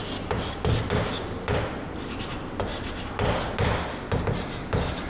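Chalk writing on a chalkboard: irregular sharp taps and short scratching strokes as the letters go on, about a dozen taps in all.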